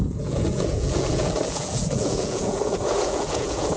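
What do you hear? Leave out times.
Wind buffeting the microphone of a snowboarder riding fast down a groomed slope, mixed with the board scraping over packed snow. It is steady and unbroken throughout.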